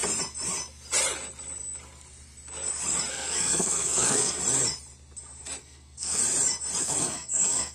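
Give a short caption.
Electric drive motors of RC scale crawler trucks whining in repeated on-off bursts as they are throttled up and over rocks, with a high-pitched whine in each burst.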